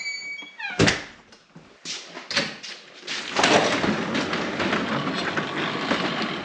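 Overhead garage door being hauled up by hand: a loud thunk about half a second in, then the door rumbles and rattles steadily up its tracks for the last three seconds or so. A short high-pitched call sounds at the very start.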